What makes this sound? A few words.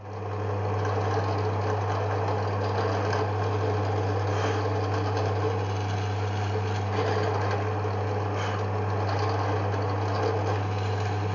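drill press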